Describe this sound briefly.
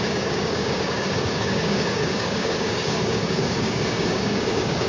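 Train rolling along the track, heard from on board: a steady noise of wheels running on rail.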